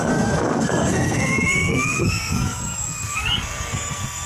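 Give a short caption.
Electric brushless motor and propeller of an FMS P-51D 1700mm radio-controlled model plane on its takeoff roll.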